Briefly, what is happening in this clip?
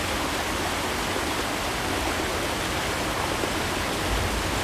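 Small waterfall pouring into a rock pool, with the stream running on below it: a steady, even rush of water.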